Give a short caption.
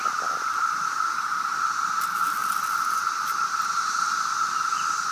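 Chorus of periodical cicadas: a steady, unbroken drone, with a fainter, higher hiss above it.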